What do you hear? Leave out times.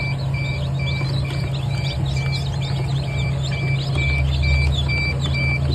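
Many newly hatched chicks peeping continuously over a steady low machine hum.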